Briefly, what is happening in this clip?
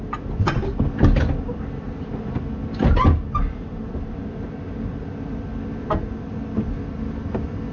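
2007 Toyota Prius hybrid battery pack being shifted and seated in the car body.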